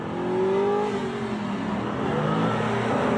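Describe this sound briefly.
Sports car engine revving hard.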